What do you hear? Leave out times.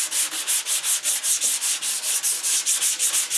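Hand sanding block rubbed in quick back-and-forth strokes over the steel fender of a 1963 Chevy C10, block-sanding primer after dents were hammered out.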